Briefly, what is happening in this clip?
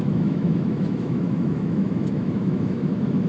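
Airliner cabin noise on approach to landing: a steady low rumble of jet engines and airflow heard from a window seat, with the flaps extended.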